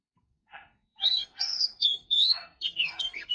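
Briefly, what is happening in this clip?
Oriental magpie-robin singing: two loud phrases of whistled notes that slide up and down, mixed with some harsher notes.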